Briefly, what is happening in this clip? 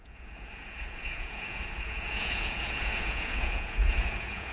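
Wind buffeting a helmet camera's microphone and the rattle of a downhill mountain bike riding over dirt, with four sharp thumps from jump landings and bumps spread through.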